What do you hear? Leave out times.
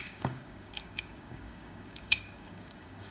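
Forged chrome-plated steel sockets and a 1/2-inch drive hinged socket handle clicking and clinking as they are handled, a socket snapping onto the square drive. About eight sharp metallic clicks come at uneven intervals.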